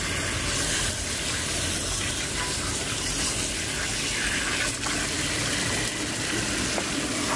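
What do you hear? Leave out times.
Water from a garden hose pouring steadily into a plastic tub that is already nearly full, splashing onto the water surface.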